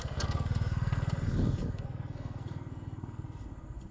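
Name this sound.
motorcycle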